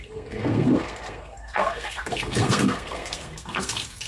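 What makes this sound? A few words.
water splashing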